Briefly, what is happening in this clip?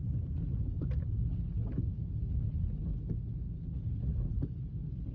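Steady low road and engine rumble heard inside a moving car's cabin with the windows up, with faint scattered ticks of raindrops hitting the windshield.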